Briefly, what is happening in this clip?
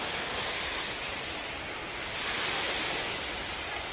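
Small sea waves breaking and washing up on a sandy beach, a steady rush that swells and eases, with wind buffeting the microphone. The sound jumps abruptly in level a few times where separate shots are joined.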